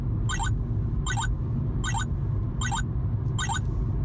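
Cheap Chinese 2-in-1 dashcam/radar-detector combo beeping its alert over and over, a short stepped multi-tone beep about every three-quarters of a second, over the steady road rumble inside a moving car. The owner says it beeps at everything and never stops, camera or no camera: constant false alarms.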